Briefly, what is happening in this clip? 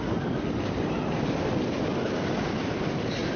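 Steel roller coaster train running along its track, heard from on board: a steady rumble of wheels on the rails with rushing air noise.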